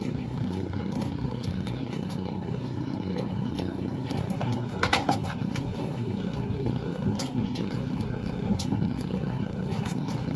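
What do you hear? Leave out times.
A small engine running steadily in the background.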